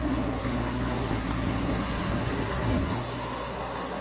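BMW R1200GS Adventure's boxer-twin engine running steadily under way, with wind and road noise. The engine note softens slightly about three seconds in.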